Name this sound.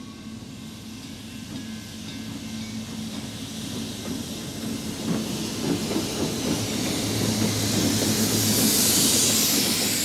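freight train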